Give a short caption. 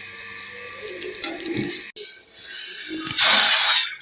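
A spoon stirring and scraping roasting vermicelli in a metal kadai, with a steady hiss underneath.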